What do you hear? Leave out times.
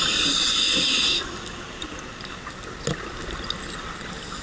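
Scuba diver breathing through an open-circuit regulator underwater.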